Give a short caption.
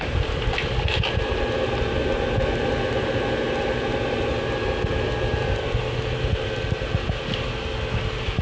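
Electrolysis rust-removal bath running off a battery charger.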